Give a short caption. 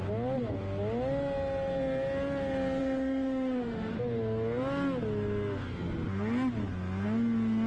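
Two-stroke Polaris mountain snowmobile engine running hard under constantly changing throttle, its pitch rising and falling again and again as the sled is ridden.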